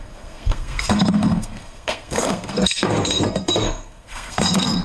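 Steel angle-iron brackets, bolts and bearings clanking and clinking together as they are picked up and handled, in several bunches of sharp metallic knocks with a high ring.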